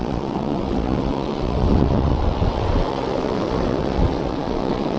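Rough surf breaking and washing up the beach, with strong wind buffeting the microphone in low rumbling gusts, heaviest about two seconds in.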